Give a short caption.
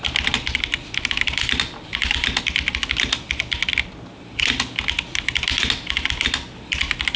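Typing test on a compact mechanical keyboard with pudding keycaps.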